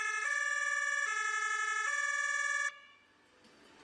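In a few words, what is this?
siren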